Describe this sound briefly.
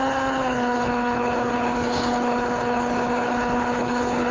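Electric motor and 8x6 propeller of a TekSumo FPV plane heard from its onboard camera in flight.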